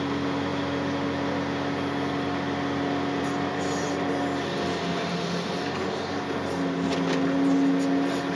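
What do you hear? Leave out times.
John Deere 800C LC excavator's diesel engine running steadily under load, heard from inside the operator's cab while it digs, swings and dumps into a rock truck.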